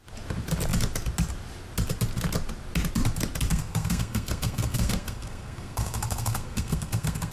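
Computer keyboard typing: faint, irregular key clicks that start about half a second in, with a brief pause about two-thirds of the way through.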